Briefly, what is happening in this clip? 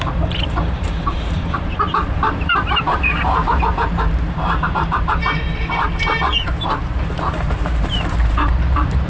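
A flock of domestic hens and a rooster clucking and calling while they eat, with quick taps of beaks pecking feed off a metal tray, a few of them sharper knocks. A steady low rumble runs underneath.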